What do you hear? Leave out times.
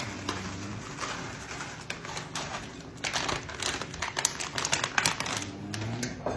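Kitchen handling sounds: irregular clinks and knocks of dishes and utensils, with the crinkle of a plastic bag of shredded cheese being cut open and handled.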